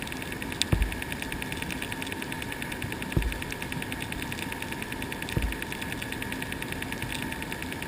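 Muffled near silence of a GoPro recording from inside its waterproof housing underwater: faint, fast, even ticking, with three dull low thumps about a half, three and five seconds in.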